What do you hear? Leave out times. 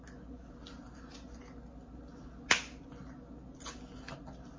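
Snow crab legs' shells cracked open by hand.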